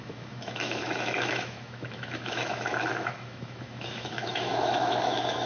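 A person slurping watermelon juice straight from a hollowed-out watermelon half tipped up to the mouth, in three long draws, the last the longest.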